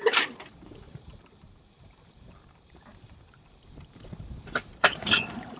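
Handling noises on a small Honda outboard motor on an inflatable dinghy: a short rasping stroke right at the start, then a few sharp metallic clicks and knocks about four and a half seconds in, as the motor is readied to start.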